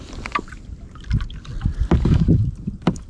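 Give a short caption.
Kayak paddle strokes on flat water.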